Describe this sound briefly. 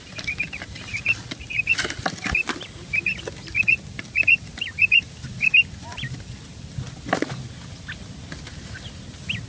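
Quail calling.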